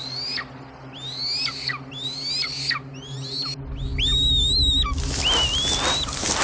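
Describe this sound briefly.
Young eagle calling.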